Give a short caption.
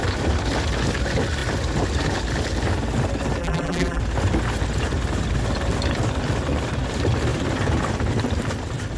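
Rock crusher running under load: a steady, heavy machine drone with a dense clatter of stone knocking and cracking as it is broken.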